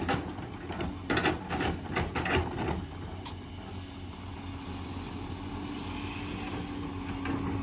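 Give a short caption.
Doosan DX300 excavator's diesel engine running steadily under hydraulic load, its pitch rising and falling as the arm works.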